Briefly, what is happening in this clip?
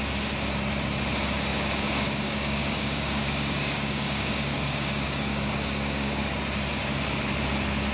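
Single-engine light aircraft's piston engine and propeller running steadily, heard from inside the cockpit, with a steady hiss over the low drone.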